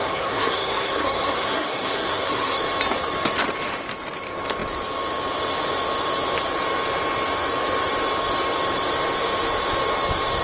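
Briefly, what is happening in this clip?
Handheld hair dryer running steadily as the air blower for a cinder-block charcoal forge, a rushing blow with a constant high whine.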